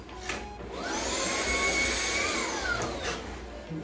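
Stick vacuum cleaner switched on about a second in, its motor whine rising to a steady pitch. It winds down near the three-second mark, then starts up again near the end.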